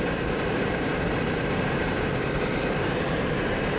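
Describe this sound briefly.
Steady driving noise heard inside a car's cabin while it travels along a paved highway: tyres on asphalt, engine and wind, running evenly with no distinct events.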